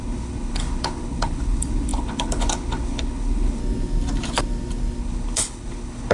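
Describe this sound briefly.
Small scattered clicks and taps of hands handling capacitor leads, wires and parts on a loudspeaker crossover board.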